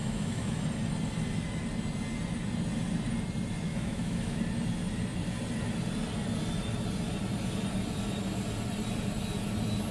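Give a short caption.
Eurocopter AS350 B2 Ecureuil's Arriel turboshaft engine and main rotor heard from inside the cabin during start-up.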